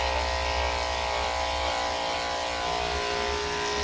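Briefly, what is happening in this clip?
Corded electric dog grooming clippers with a #7 blade running with a steady buzzing hum as they are worked through a spaniel's coat.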